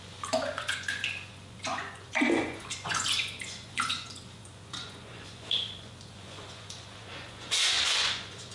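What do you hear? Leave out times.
Liquid ceramic glaze splashing and dripping as a teapot is dipped into and lifted out of a bucket of glaze.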